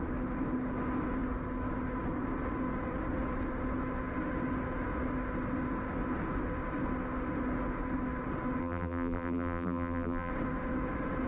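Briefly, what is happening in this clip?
Electric bike's hub motor whining.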